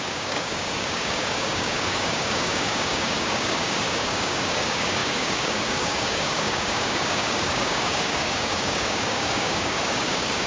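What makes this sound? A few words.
rushing noise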